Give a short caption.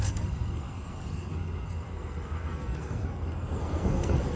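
A razor blade on a stick cutting through the urethane bead of a shattered windshield, with scraping and a few sharp clicks.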